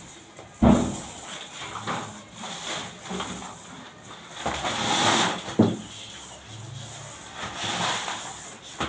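Paint roller on an extension pole working over a wall, with a few sharp knocks and thumps, the loudest about half a second and half a second in and another about five and a half seconds in.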